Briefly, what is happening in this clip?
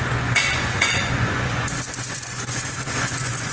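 Electric arc welding on steel: the arc crackles and hisses steadily.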